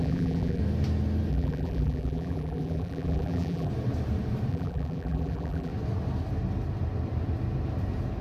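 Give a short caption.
Mercedes-Benz Citaro single-deck bus heard from inside the cabin.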